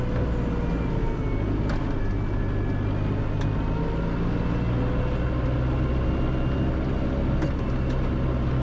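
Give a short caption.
Massey Ferguson 5445 tractor's 4.4-litre Perkins common-rail four-cylinder diesel running under steady load while snow ploughing.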